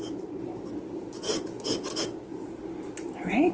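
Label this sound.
pen on paper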